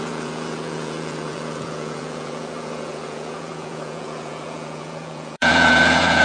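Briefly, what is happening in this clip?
Heavy farm machinery engines running.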